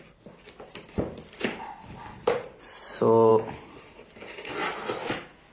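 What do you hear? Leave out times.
A taped cardboard parcel being cut and torn open by hand: scraping, crinkling and tearing of packing tape and cardboard, with scattered clicks.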